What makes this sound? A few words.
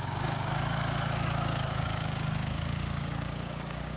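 scooter engine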